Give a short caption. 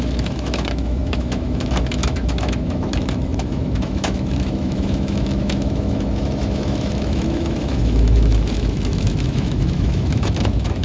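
Raindrops tapping on a car's windshield and body, heard from inside the cabin as many sharp ticks over a steady hiss.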